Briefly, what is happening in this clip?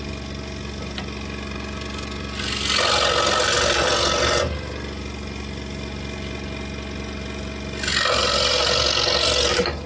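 Scroll saw running with a steady hum, its blade cutting the corners off small wooden blocks one after another.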